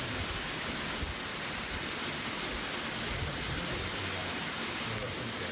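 A steady, even outdoor hiss with irregular low rumbles underneath, rain-like in character.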